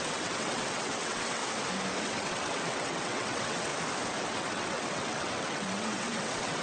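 Loud, steady rush of a rocky river running fast over rapids.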